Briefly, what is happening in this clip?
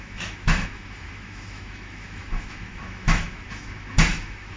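A plastic cat flap clattering as a cat paws and pushes at it: a series of sharp clacks at uneven intervals, several of them loud.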